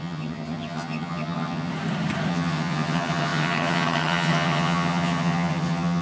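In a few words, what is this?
budgie chick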